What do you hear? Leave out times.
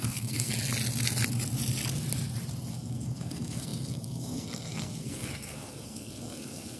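Burning pile of paper, cardboard and dry grass crackling.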